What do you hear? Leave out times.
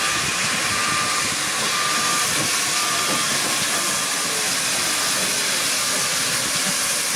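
Steam locomotive letting off steam in a steady, loud hiss.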